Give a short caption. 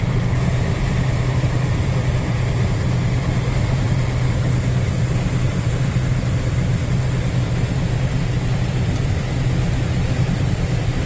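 Gleaner M2 combine running at work under load, heard from the operator's cab, while its unloading auger pours soybeans into a gravity wagon.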